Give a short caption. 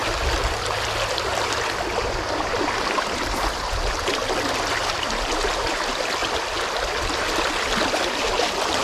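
Shallow, rocky trout-stream riffle flowing around the wading angler: a steady rush of moving water.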